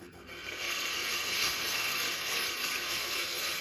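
Steam iron blasting a continuous jet of steam while the steam button is held: a steady hiss that builds up over the first second, then holds. The iron is filled with a half water, half white vinegar mix, and the steam is flushing limescale out through the soleplate holes.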